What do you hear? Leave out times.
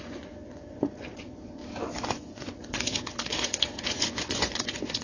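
Panini Select basketball card packaging being opened by hand, with crinkly wrapper and tearing sounds.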